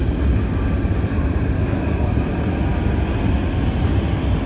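Metro escalator running: a steady low rumble of the moving steps and machinery, with a faint hum above it.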